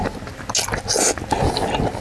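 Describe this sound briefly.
A person slurping soup from a wooden spoon and chewing.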